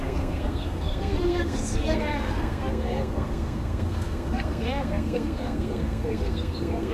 Aregos, Portugal - Estacao de Aregos, Portugal
Estacao de Aregos, Portugal. Mapa Sonoro do Rio Douro. Aregos railway station, Portugal. Douro River Sound Map